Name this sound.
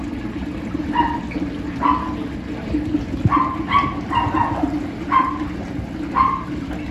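pond water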